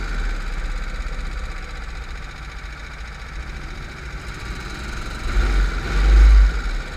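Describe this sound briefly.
A go-kart engine running at low revs, heard onboard with heavy low rumble, as the kart rolls slowly. Several clusters of sharp knocks and thuds come through, a few times over.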